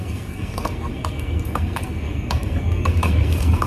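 Scooter wiring harness being handled: scattered light clicks and taps of plastic connectors and wires, irregular, over a low steady hum.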